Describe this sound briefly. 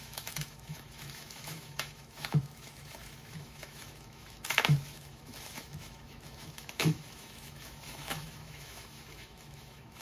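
Clear plastic bag crinkling and rustling as a die-cast model truck is unwrapped by hand.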